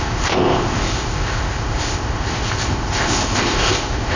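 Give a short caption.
Steel wool scrubbing stripper-wet paint on a steel engine lid in quick, steady back-and-forth strokes. This is the wet-scrubbing stage of chemical paint stripping.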